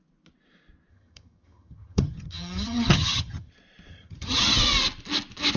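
Makita cordless driver driving a screw through a mounting hole of a plastic Wago junction box. The motor whines up about one and a half seconds in and runs again near the end.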